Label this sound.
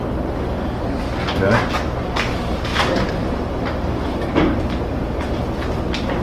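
lathe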